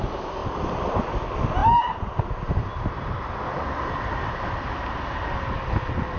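Wind buffeting the microphone on a moving electric scooter, over a faint steady electric hub-motor whine whose pitch slowly falls in the second half. A brief rising squeal about one and a half seconds in.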